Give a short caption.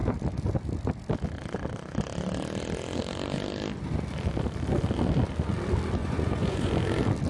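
Street traffic noise heard while moving along a city road: engines and road rumble.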